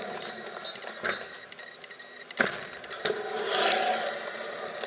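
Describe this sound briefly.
Stunt scooter riding on skatepark concrete.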